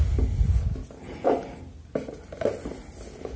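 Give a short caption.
Cardboard phone box being handled on a table: several dull bumps as the box is closed, moved and set down, with faint scraping and rubbing of the paperboard between them.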